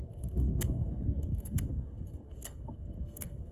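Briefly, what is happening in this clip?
A 420HC steel fixed-blade knife carving a point on a wooden stick.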